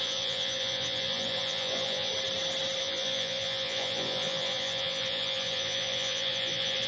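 AccTek AKM2060D ATC CNC router running with its circular saw-blade attachment raised clear of the board, not cutting. It makes a steady high whine over a steady lower hum.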